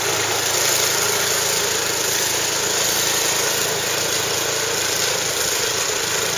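Walk-behind snowblower's gas engine running steadily as it clears snow and throws it from the chute, a constant engine hum under an even hiss.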